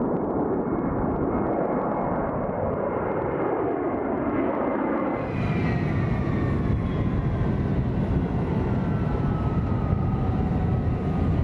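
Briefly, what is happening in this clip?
Military aircraft in three short scenes. First a four-engine E-3 Sentry jet passes overhead, its pitch sliding down.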